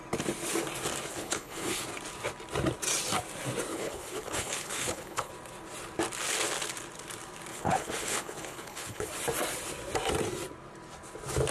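Cardboard shipping box being opened and handled, with plastic air-pillow packing crinkling as a shrink-wrapped book is lifted out. Irregular rustles, scrapes and light taps.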